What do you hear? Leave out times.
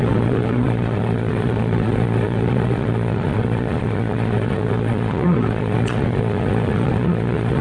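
A steady low mechanical hum throughout, with a few faint clicks of a plastic fork in a foam takeout container as food is picked up and eaten.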